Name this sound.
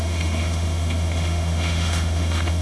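car engine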